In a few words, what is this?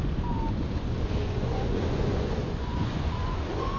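variometer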